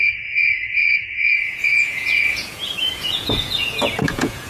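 Crickets chirping in a steady pulsing rhythm, about two chirps a second, giving way a little past halfway to birds chirping. Near the end come a couple of sharp knocks, the loudest about four seconds in.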